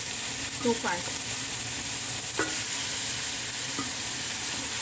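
Raw chicken pieces sizzling in hot oil with onion, garlic and red chili in a metal pot, a steady frying hiss, with a few brief scrapes as the pieces are stirred and turned.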